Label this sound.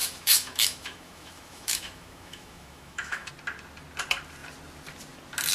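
ratchet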